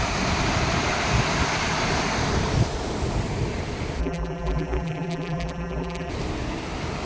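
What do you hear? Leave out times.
Swollen, muddy floodwater rushing fast past a damaged culvert, with wind buffeting the microphone.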